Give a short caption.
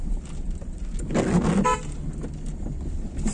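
A steady low vehicle rumble.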